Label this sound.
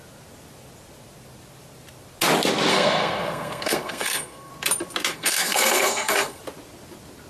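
rifle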